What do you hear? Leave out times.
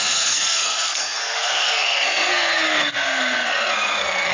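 Evolution Rage4 chop saw's motor running at full speed.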